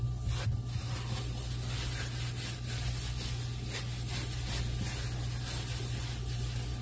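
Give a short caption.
Hands in disposable plastic gloves rubbing and kneading oiled, seasoned ribeye steaks, a steady rubbing sound over a low hum.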